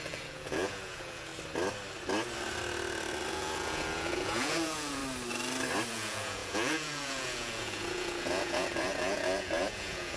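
Small moped engines idling, with repeated short throttle blips that each rise and fall sharply in pitch, and a quick run of blips near the end as the bikes pull away.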